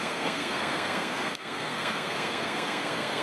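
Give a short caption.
Heavy whitewater rapids rushing in a loud, steady wash of noise.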